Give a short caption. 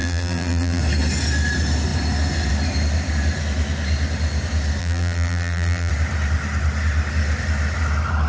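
Diesel locomotive's engine with a constant low rumble.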